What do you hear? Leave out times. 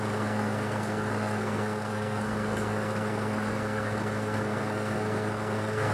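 Craftsman self-propelled push mower's Briggs & Stratton engine, pull-started.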